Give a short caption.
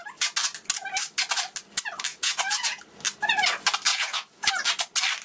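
Duct tape being pulled off the roll and wrapped, a quick run of rasping rips with short squeaks between them.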